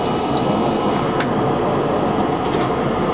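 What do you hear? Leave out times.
R32 subway train running, heard from inside the front car: a loud, steady rumble of wheels on rail.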